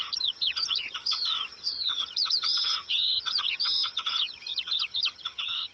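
Dense birdsong: many small birds chirping and whistling at once in quick, overlapping rising and falling notes, cutting off abruptly near the end.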